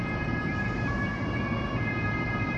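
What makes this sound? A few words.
siren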